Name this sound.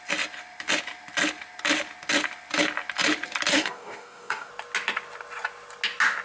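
knife chopping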